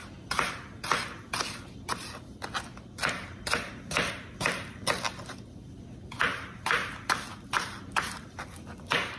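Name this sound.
knife chopping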